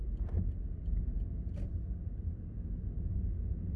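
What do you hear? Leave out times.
Car cabin noise while driving.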